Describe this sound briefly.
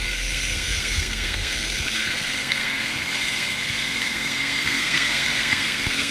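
Inflatable boat under way across choppy sea.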